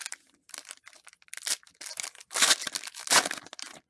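Foil wrapper of a trading-card pack crinkling loudly as it is picked up, handled and torn open, the crackling heaviest in the second half.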